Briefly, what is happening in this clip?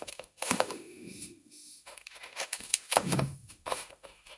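Fingers tearing and crinkling the paper filter and plastic cup of an opened single-serve coffee pod, with coffee grounds spilling out: irregular crackling and rustling in short bursts.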